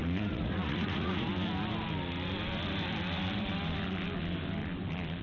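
Two 125cc two-stroke motocross bikes racing close together, their engines revving up and down in pitch as they ride through a turn.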